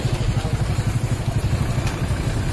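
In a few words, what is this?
motorcycle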